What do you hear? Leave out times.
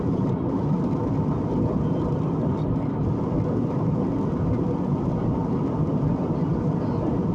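Steady cabin noise of an Airbus A320-family jet airliner at cruise altitude, heard inside the cabin: an even, unbroken drone of engines and rushing air, with a faint steady hum in it.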